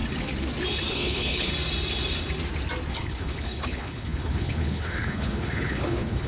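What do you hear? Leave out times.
Vazhakkai bajji (battered raw-plantain slices) deep-frying in a large iron kadai of hot oil: the oil sizzles and bubbles steadily over a low rumble, with a few faint clicks. Short high tones sound a few times.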